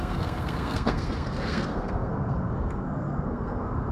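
A 60 gram feeder landing in the river with a heavy splash about a second in, like something falling in rather than a little plop, over a steady rumble of wind on the microphone.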